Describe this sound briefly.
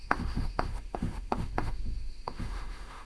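Chalk writing on a blackboard: a quick, irregular series of sharp taps with scraping in between as letters and equals signs are written.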